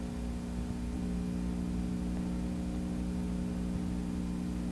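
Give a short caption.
Steady electrical hum with hiss from the playback of a blank stretch of videotape, with no other sound.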